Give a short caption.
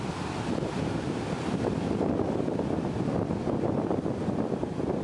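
Ocean surf breaking and washing in steadily, with wind buffeting the microphone.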